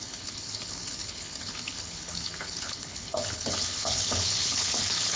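Sliced onions, ginger and curry leaves sizzling in hot oil in a non-stick kadai as they are sautéed. About three seconds in, stirring starts with a wooden spatula, making scattered scraping clicks against the pan, and the sizzle grows louder.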